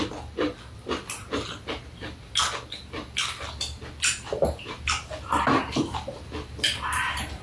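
Eating at a table: a string of short clicks and taps from metal chopsticks against dishes and a metal tray, mixed with chewing and mouth sounds.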